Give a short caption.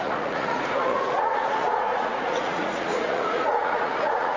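Dogs whining and yipping, with a couple of drawn-out whines, over steady crowd chatter.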